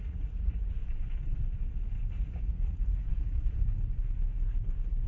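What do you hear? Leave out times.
Steady low rumble inside the cabin of a Land Rover Freelander 1 TD4 as it drives slowly along a rough, muddy green lane. The diesel engine and the running gear sound over the uneven track.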